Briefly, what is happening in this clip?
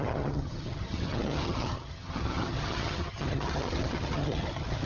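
Loud wind rush on an action camera's microphone while riding down a groomed snow slope, mixed with the hiss of board edges sliding over snow. The noise dips briefly a few times.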